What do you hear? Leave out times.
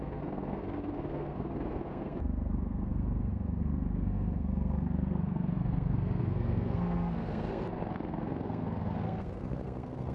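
AH-64 Apache attack helicopter flying, its rotor and turbine engines running steadily.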